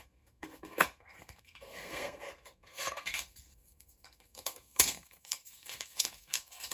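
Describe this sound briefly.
Hands unpacking small accessories: scattered light taps and clicks of cardboard and plastic parts.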